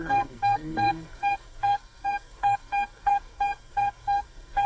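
Garrett AT-series metal detector giving a tight coin signal as its coil sweeps over the target: short, identical high beeps about three times a second. The reading is in the low 90s, a high-conductivity target that the detectorist thinks could well be silver.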